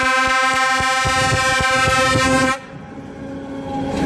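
A train horn sounds one steady chord for about two and a half seconds over the rapid clicking of wheels on rail joints. It cuts off, and the rumble of a passing train then swells.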